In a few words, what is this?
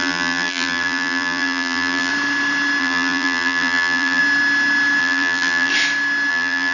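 air pump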